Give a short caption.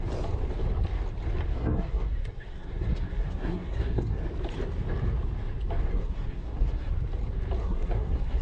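Cyclocross bike ridden over bumpy grass: chain and drivetrain rattling and clicking irregularly over the bumps, over a steady low rumble of wind and tyres.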